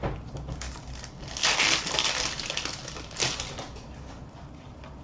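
Trading cards being handled and flipped through by hand: light rustling and sliding of card stock, densest about one and a half seconds in, with a few soft clicks.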